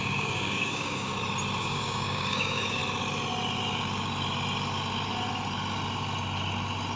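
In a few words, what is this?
tractor engine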